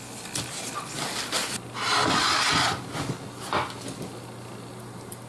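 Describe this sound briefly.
Food-prep handling sounds: a kitchen knife cutting grilled eel and tapping on a wooden cutting board, with scattered clicks and a rustle of paper towel.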